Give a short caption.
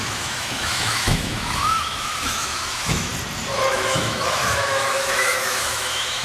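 1/10-scale 4WD electric RC racing buggies running hard: motors whining and rising and falling in pitch as they speed up and slow down, with several sharp knocks of cars landing from jumps or hitting the track boards.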